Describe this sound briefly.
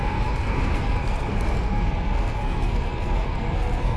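Road-bike riding noise.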